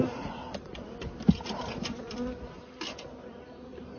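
Honeybees buzzing around their hives as a faint steady hum, with a few sharp clicks and knocks from hands working on the apiary fence.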